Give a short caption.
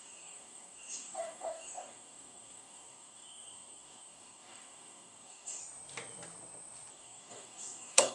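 Scattered light clicks and knocks over a steady high-pitched whine.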